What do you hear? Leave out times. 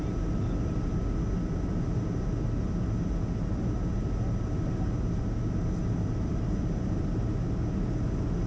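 Helicopter in flight, heard from inside the cabin: a loud, steady rotor and engine drone with a constant high whine over it.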